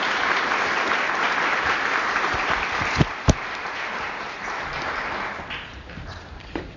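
Audience applauding, dying away about five and a half seconds in. Two sharp knocks a little past two and a half seconds in, then a few faint clicks after the applause stops.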